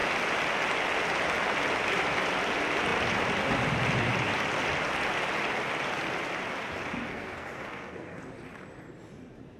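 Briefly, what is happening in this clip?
Theatre audience applauding.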